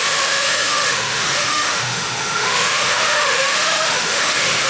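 5-inch FPV racing quadcopter's motors and propellers whining, the pitch wavering up and down with the throttle. It swells louder and higher for about a second, around three seconds in.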